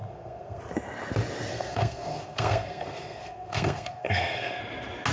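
Sharp plastic clicks and snaps, about six of them at uneven intervals and the loudest about two seconds in, as the clips of an Acer Aspire V3-574 laptop's plastic bottom case let go while it is prised off by hand.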